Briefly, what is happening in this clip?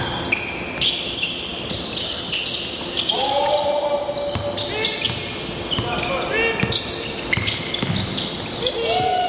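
Basketball game sounds on a hardwood gym court: the ball bouncing as it is dribbled, many short sharp knocks, with sneakers squeaking on the floor and players' voices calling out.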